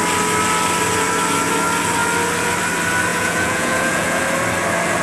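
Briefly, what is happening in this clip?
Ajax FEL series CNC lathe turning a metal workpiece under flood coolant: a steady machine whine with coolant spray hiss.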